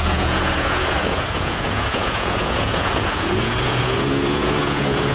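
Heavy rain falling steadily on a wet road. About three and a half seconds in, a vehicle engine is heard, its pitch rising briefly and then holding steady for a couple of seconds.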